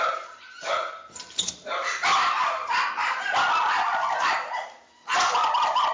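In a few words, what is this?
dog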